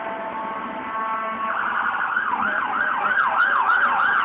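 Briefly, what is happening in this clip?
Emergency vehicle siren passing in the street.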